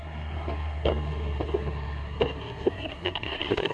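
Highway traffic: a steady low rumble of passing cars that swells about a second in, with scattered light scrapes and clicks close to the microphone.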